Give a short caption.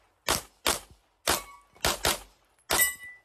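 Handgun shots fired in quick pairs and short strings.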